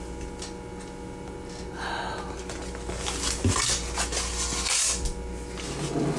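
Two sharp clicks about a second apart, with softer rustling handling noise around them.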